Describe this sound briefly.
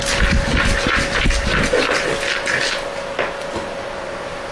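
Fish-and-chip batter being mixed by hand in a mixing bowl: a utensil clicking and scraping against the bowl in quick, irregular strokes.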